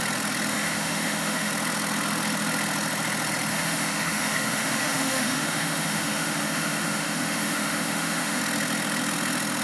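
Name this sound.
tractor engine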